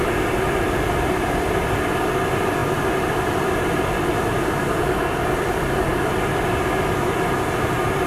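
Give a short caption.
Dog grooming dryer running steadily, blowing air with a constant whine over the rush of the airflow.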